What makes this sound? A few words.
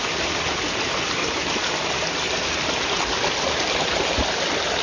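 stream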